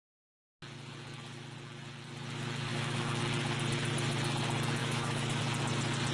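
A small homemade helicopter running on the ground with its rotor turning: a steady engine drone that starts just under a second in and grows louder about two seconds later.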